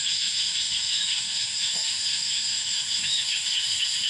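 Night chorus of insects and frogs: a steady high trill with fast pulsing calls layered over it.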